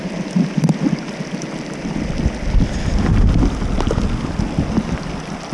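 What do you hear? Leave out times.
Steady rush of flowing stream water.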